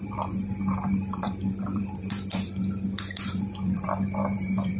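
A few sharp clicks and small knocks, four of them close together in the middle. They sit over a steady low hum and a fast, evenly pulsing insect trill.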